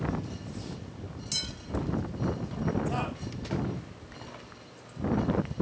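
Indistinct voices, with wind buffeting the microphone in irregular low rumbles.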